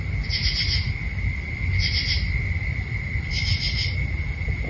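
Night insects calling: a steady high cricket trill, with a raspier, higher call repeating about every one and a half seconds, over a low rumble.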